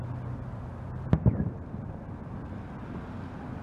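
A firework going off with one sharp bang a little over a second in, quickly followed by a couple of smaller pops.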